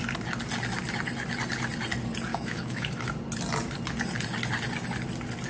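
A metal fork stirring a wet mashed-banana and egg batter in a glass bowl, with a few light taps of the fork against the glass.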